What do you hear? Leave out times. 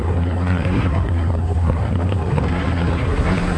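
Quadcopter drone's electric motors and propellers whirring steadily in flight, with wind noise on the microphone.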